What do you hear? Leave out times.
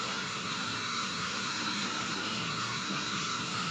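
Electric core drill running steadily through concrete, a loud motor whine that slowly drops in pitch as it works.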